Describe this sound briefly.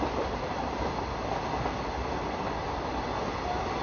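Train running on the track, heard from an open passenger-coach doorway.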